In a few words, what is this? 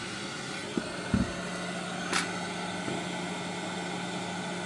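hot air blower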